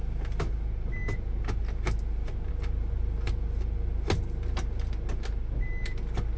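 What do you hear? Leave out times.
Air conditioning blower rushing air out of a Hyundai Starex van's dash vents while the engine runs.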